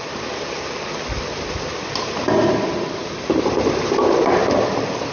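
Spices being added to a simmering masala in a wok: a steady hiss from the pan, with a few sharp clicks about halfway and a cluster of light knocks and clinks of kitchen utensils shortly after.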